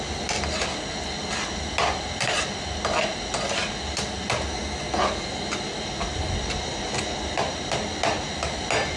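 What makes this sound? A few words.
frying pan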